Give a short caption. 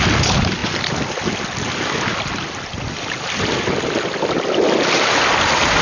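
Small waves lapping and washing up a pebble beach, with wind buffeting the microphone.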